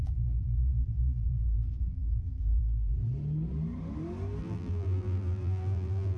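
LS V8 in a 1949 Ford single spinner running with a low rumble, then revving up sharply about three seconds in and held at high revs.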